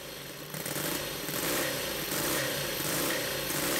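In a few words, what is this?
model engine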